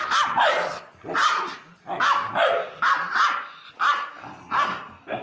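A small dog barking repeatedly in play: high, sharp barks, roughly one every three-quarters of a second.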